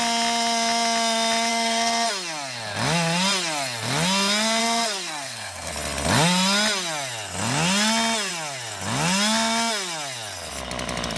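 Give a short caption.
Husqvarna 142 two-stroke chainsaw engine running after a crankshaft-seal replacement cured its no-start fault.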